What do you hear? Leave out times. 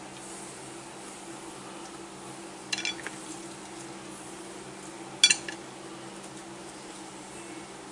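Sharp clinks on a ceramic dinner plate piled with squash seeds as it is handled.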